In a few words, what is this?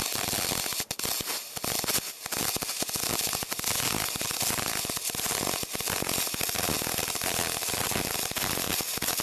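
MIG welder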